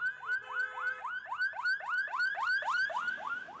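Emergency vehicle siren on a fast yelp, a quick run of rising whoops about four a second.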